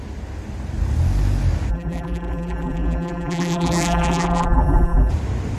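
A van driving past close by: its tyre and engine noise swells to a peak about four seconds in and then eases off, over a low rumble.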